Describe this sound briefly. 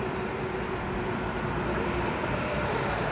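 Roadside street traffic.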